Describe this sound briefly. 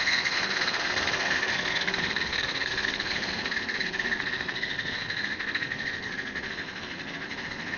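Roundhouse 16 mm-scale live-steam narrow-gauge locomotive chuffing through its chuff pipe as it runs past, with a hissing exhaust.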